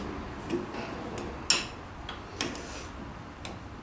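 Light metallic clicks and clinks, several at irregular intervals with the sharpest about one and a half seconds in: a chuck key being fitted and turned in a lathe's three-jaw chuck to nip the jaws up lightly.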